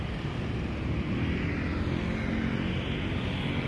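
Steady rumble of distant engine noise, with wind buffeting the microphone.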